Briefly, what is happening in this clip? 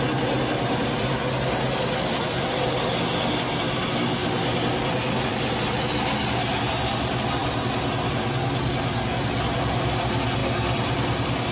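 Oliver 116-D 36-inch vertical band saw running without a cut: a steady motor hum with the whir of the blade and wheels.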